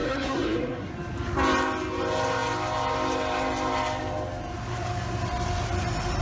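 Freight locomotive's multi-chime air horn blowing for a level crossing: a blast that ends a little under one and a half seconds in, then a longer, louder one that stops about four and a half seconds in. After the horn, the locomotive's diesel engine runs steadily as it rolls through the crossing.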